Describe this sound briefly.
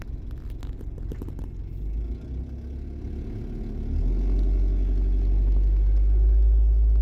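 Engine and road noise heard from inside a moving vehicle.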